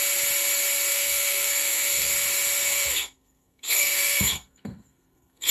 Sound effects > Objects / House appliances
TOOLPowr-Samsung Galaxy Smartphone, CU Hammer Drill, Start, Run, Stop, Various Nicholas Judy TDC
A hammer drill starting, running and stopping various times.
hammer-drill, Phone-recording, run, speed, start, stop, various